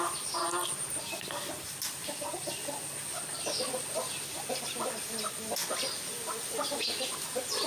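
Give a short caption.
Chickens clucking, a run of short calls coming and going, over a steady high-pitched whine.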